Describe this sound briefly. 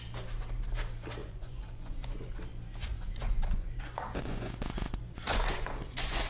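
Homemade potting soil being scooped with a cup and poured into seed-starting cells.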